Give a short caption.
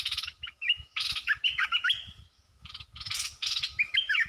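Bulbuls singing back and forth.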